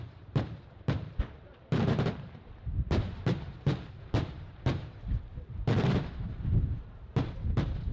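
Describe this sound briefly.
Daytime fireworks.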